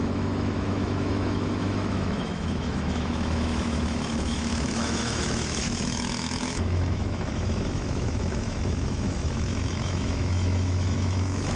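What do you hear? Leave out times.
Briggs & Stratton LO206 kart engine, a single-cylinder four-stroke, running at race pace, its note shifting with the throttle through the corners.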